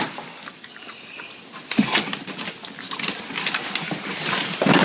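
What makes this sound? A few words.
cardboard box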